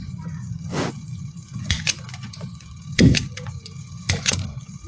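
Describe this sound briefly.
Red wire-cutting pliers snipping and handling the washing machine motor's lead wires: a scattered series of sharp clicks and snaps.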